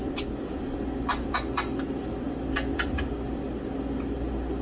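Edges of a small paper tag being scraped with a distressing tool: short, quick scratching strokes in bursts of about three, repeated three times.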